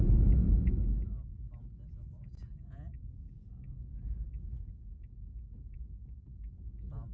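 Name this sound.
car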